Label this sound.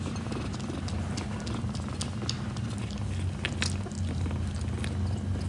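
kitten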